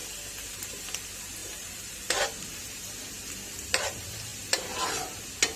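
Sliced onions and whole dried red chillies sizzling steadily in hot oil in a frying pan, the first stage of a tadka for dal. A steel spoon stirs them and scrapes across the pan about five times.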